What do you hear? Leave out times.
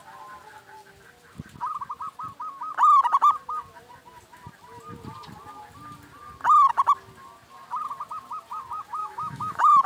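Zebra dove (local perkutut) cooing.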